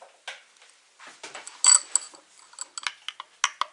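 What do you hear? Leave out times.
Metal teaspoon stirring instant cappuccino in a glass tumbler, clinking against the glass.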